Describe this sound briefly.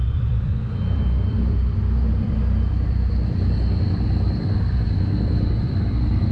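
Steady, loud low engine rumble from the tender-boat and ship machinery, with a thin high-pitched whine held above it.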